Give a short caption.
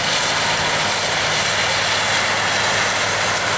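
Farm machinery running steadily: a New Holland combine harvesting corn and a John Deere tractor pulling a grain cart alongside it. A constant low engine hum sits under a wide, even rushing noise.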